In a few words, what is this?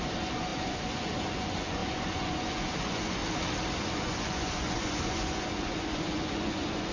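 machinery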